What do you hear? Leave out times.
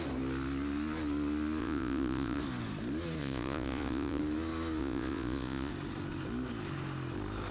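KTM motocross bike engine revving hard and easing off over and over as it is ridden around a dirt track, heard close up from a camera on the bike. The pitch climbs and drops many times, with no let-up in loudness.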